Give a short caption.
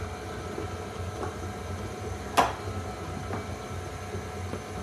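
Electric stand mixer running steadily, beating cake batter.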